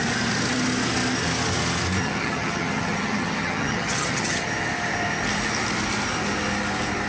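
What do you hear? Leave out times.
Vacuum cleaner running steadily with an even motor hum.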